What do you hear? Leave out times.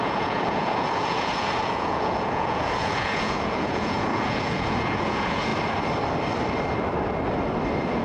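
EA-18G Growler's twin turbofan jet engines running at low taxi power: a steady rush of jet noise with a thin, high, constant whine over it.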